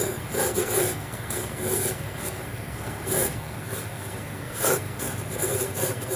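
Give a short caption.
Pencil sketching on sketchbook paper: many short, irregular scratchy strokes in quick runs, with brief pauses between them.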